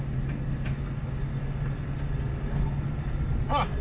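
Steady drone of a semi-truck's diesel engine and tyre and road noise heard inside the cab at highway speed, the tractor running without a trailer. A brief vocal sound comes from the driver near the end.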